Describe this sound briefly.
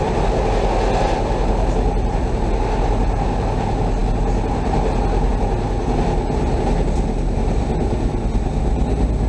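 Chicago CTA Orange Line rapid-transit train running along the track: a steady running noise of wheels on rails.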